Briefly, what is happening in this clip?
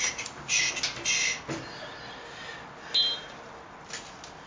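A CO2 fire extinguisher being handled and wedged upside down against a metal welder stand: a run of short scraping and rustling noises.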